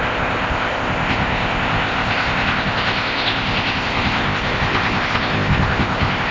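Steam locomotive hauling a train on approach, its exhaust and running noise steady and growing slowly louder.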